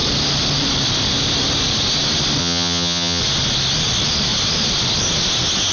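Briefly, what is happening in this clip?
UDI U818A quadcopter's four motors and propellers whining steadily, heard loud and close from the drone's own onboard camera.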